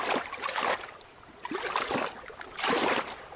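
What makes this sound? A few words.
lake waves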